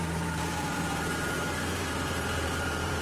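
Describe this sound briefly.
Kubota DC-70 combine harvester's diesel engine running steadily under way, a constant low drone with a thin steady high whine above it.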